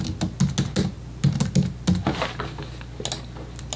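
Computer keyboard typing: a run of quiet, irregular key clicks that thins out near the end.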